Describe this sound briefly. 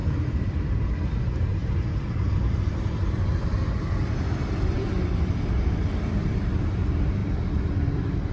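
Steady road noise heard from inside a moving car's cabin on a highway: a continuous low rumble of engine and tyres.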